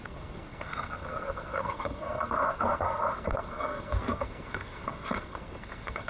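Camera handling noise on a selfie stick: scratchy rubbing for a couple of seconds, then a few sharp knocks, with smaller ones near the end.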